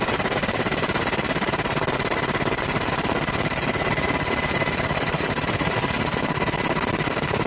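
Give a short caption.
Helicopter running steadily, heard from aboard: a loud, unbroken rush of rotor and engine noise with a steady high whine.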